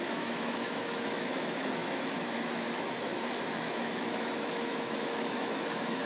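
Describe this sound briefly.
Roll-to-roll film printing machine running steadily as the printed film web feeds over its rollers: an even, dense whir with a steady hum tone in it.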